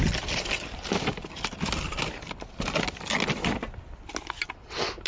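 Dry scrub and grass rustling and twigs crackling as someone pushes through undergrowth on foot, with a large dog food sack rustling as it is carried along.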